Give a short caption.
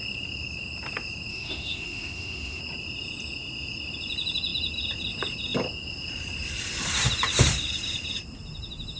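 Crickets singing on an autumn night.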